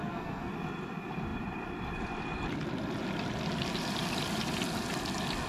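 Propane burner under an outdoor deep fryer running steadily. About two and a half seconds in, panko-coated halibut goes into the hot oil and the oil starts sizzling.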